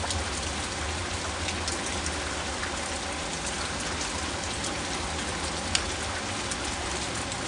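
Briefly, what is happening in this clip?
Steady rain falling, with many scattered drop hits close by and a low rumble underneath.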